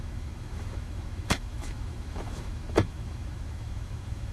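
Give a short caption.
A manual rear-door sunshade being unhooked and let back down into its slot in the door panel.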